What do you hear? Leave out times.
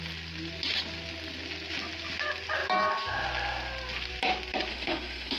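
Fried rice and vegetables sizzling in a wok while a spatula stirs and tosses them, scraping and clinking against the pan many times over a steady frying hiss.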